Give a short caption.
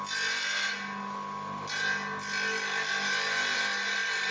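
Einhell TC-TC 618 wet tile saw running with a steady motor whine.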